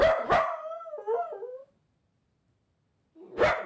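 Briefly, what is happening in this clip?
Dachshund barking and breaking into short howls in three bouts. First a pair of sharp barks that trail off into a wavering howl.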